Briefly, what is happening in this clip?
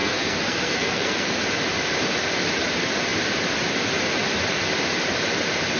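Mountain stream rushing over stones: a steady, even rush of water.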